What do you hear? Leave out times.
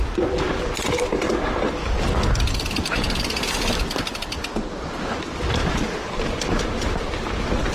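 Mountain bike on a dirt forest singletrack: a steady low rumble of tyres and wind on the microphone, with the chain and frame rattling. Sharp knocks come over roots and bumps.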